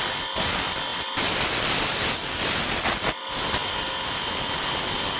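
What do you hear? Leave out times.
Wood lathe running with a steady motor hum while sandpaper held by hand hisses against the spinning hardwood table leg.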